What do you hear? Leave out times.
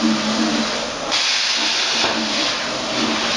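CNC plasma cutter torch cutting 5 mm aluminium sheet: the plasma arc and its compressed-air jet make a steady, loud hiss.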